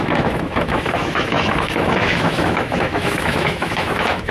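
Tissue paper rustling and crinkling as it is pulled out of a paper gift bag, a dense run of irregular crackles.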